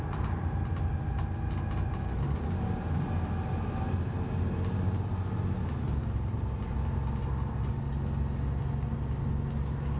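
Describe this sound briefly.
Volvo B7TL double-decker bus running on the road, heard from inside on the upper deck: the steady drone of its six-cylinder diesel engine and drivetrain, with frequent rattles from the body and fittings.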